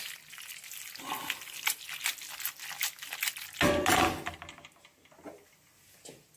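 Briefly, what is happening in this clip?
Aluminium frying pan of sauced pasta being tossed and shaken on a gas-hob grate: a series of metal knocks and scrapes against the grate with the pasta shifting in the pan.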